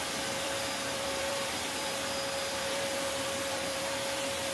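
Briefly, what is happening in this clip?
Prolux X8 Elite backpack vacuum running steadily: a constant rush of air with a steady motor whine, and a few light knocks of the cleaning tool.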